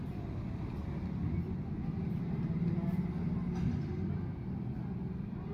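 Steady low rumble that swells a little in the middle.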